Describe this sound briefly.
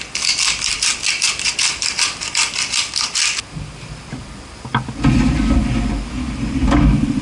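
A salt grinder of Himalayan pink salt being twisted.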